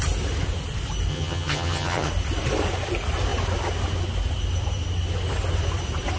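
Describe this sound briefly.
Seaside outdoor ambience: a steady low rumble with faint water sounds and a few soft clicks.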